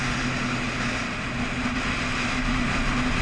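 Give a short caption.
Motorcycle engine running at a steady cruising speed, a constant low drone, with wind and road noise rushing over the microphone.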